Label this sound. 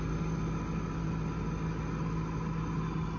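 truck engine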